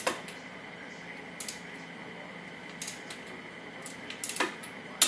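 Several sharp metallic clinks of parts and tools being handled against a motorcycle's aluminium cylinder head, over a steady background hum.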